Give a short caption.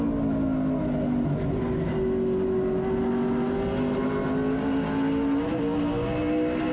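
Sportsman late model race car's V8 engine at racing speed, heard from inside the car.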